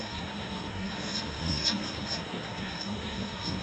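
Low background of a voice call: a steady faint electrical hum with scattered faint, short high-pitched ticks.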